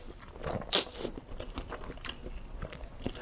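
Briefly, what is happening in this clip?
A woman slurping wide flat noodles (mianpi) in chili sauce and chewing them wetly.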